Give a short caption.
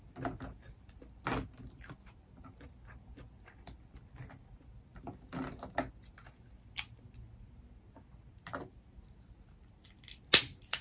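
Close-up chewing and wet mouth sounds of someone eating snow crab meat with rice, in irregular short clicks and smacks.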